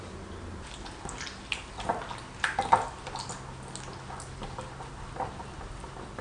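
Wet squishing and dripping as a gloved hand mixes an oily spice marinade with lemon slices in a glass bowl. The loudest squelches come about one and a half to two and a half seconds in, with smaller ones after.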